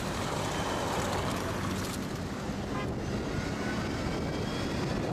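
Steady engine and road noise of a moving tour bus, heard from its open upper deck, with a low engine hum beneath.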